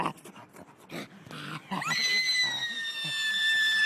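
A few short, rough animal-like growls from a masked prankster. About halfway through, a woman breaks into one long, high-pitched scream that holds and slowly sinks in pitch.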